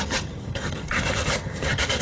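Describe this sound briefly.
Sandpaper rubbing against the plastic housing of a Wahl Sterling 2 Plus hair trimmer, sanded by hand in irregular strokes.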